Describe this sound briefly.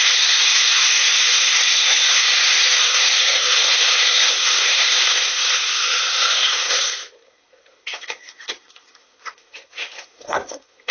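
Metal lathe drilling into a steel part: a loud, steady cutting noise with a high whine.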